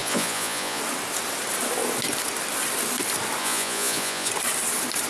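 Hands wrapping rayon floss around a copper tube fly held in a fly-tying vise: a faint rustle with a few sharp ticks, three of them louder.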